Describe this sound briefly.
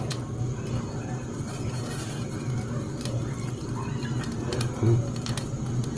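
Soy sauce poured in a steady trickle from a bottle onto pork and sliced onions in a stainless steel pot, over a steady low hum.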